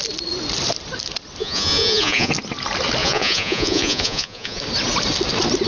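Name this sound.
goslings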